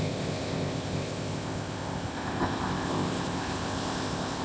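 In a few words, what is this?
sea waves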